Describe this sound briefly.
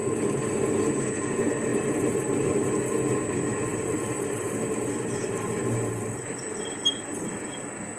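Warco 280V metal lathe running with a cutting tool working a spinning steel hammer handle.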